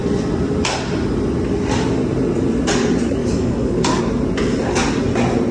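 A drywall knife scraping and clicking against the edge of a mud pan as joint compound is loaded and wiped off, several short sharp strokes spaced about a second apart, over a steady low hum.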